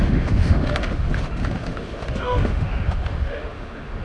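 Players and coaches shouting and calling out, with indistinct words, during an offensive-line versus defensive-line one-on-one football rep. A few short sharp clicks are scattered through, over a steady low rumble.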